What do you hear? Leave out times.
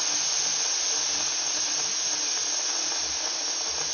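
Steam hissing from a traditional stovetop pressure cooker under pressure.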